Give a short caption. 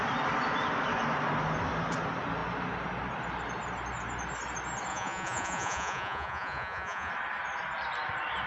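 Outdoor ambience.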